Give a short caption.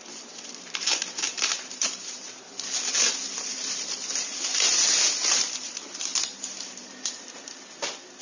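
Snap-off utility knife slicing through packing tape and plastic wrap on a cardboard box.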